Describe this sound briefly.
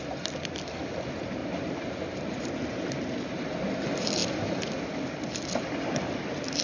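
Steel tweezers clicking and scraping against rock and gooseneck barnacle shells as the barnacles are pried out of a crevice: scattered sharp clicks and scrapes over a steady low rush.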